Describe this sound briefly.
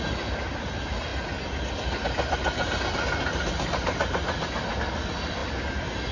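Freight cars of a Canadian Pacific manifest train rolling slowly past a grade crossing: a steady, loud rumble and clatter of steel wheels on the rails.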